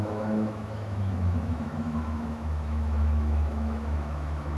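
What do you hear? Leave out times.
A low, steady droning hum runs throughout.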